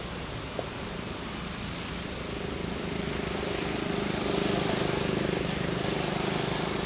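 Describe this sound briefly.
Steady outdoor noise of passing road traffic, swelling and fading as vehicles go by.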